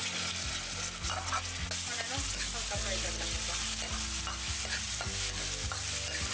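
Grated garlic sizzling in hot oil in a stainless steel kadhai, with a steel ladle stirring and scraping against the pan in scattered clinks.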